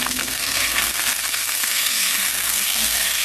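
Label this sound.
frying steak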